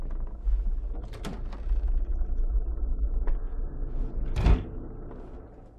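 Two sharp bangs about three seconds apart, the second louder, over a low rumbling drone.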